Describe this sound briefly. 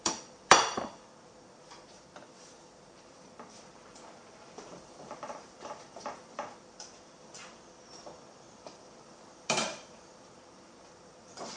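Dishes and kitchenware knocking and clinking on a kitchen counter, including a plate being set down.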